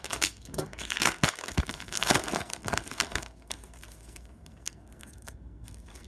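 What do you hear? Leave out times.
Cellophane wrappers of Panini Prizm cello packs crinkling and tearing as the packs are torn open by hand. Two spells of crackling.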